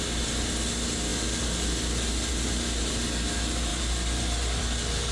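Steady, loud low drone of running refrigeration machinery, with a constant hum and a hiss over it. It is unchanging throughout.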